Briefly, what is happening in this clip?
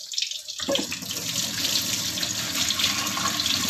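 Battered cempedak fritters sizzling in hot oil in a wok, a dense irregular crackling and popping.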